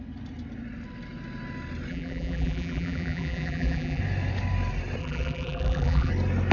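A vehicle engine idling, a steady low hum that grows slowly louder, with one sharp click near the end.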